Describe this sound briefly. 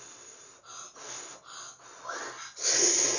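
A child blowing several short puffs of breath on steaming instant black-bean noodles (Jjapaghetti) to cool them.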